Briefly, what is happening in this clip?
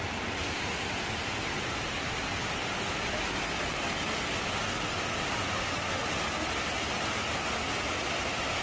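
Water pouring over a dam and cascading onto rocks: a steady rushing noise.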